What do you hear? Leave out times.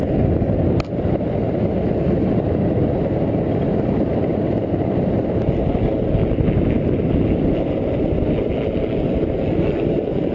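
A steady, loud low roar.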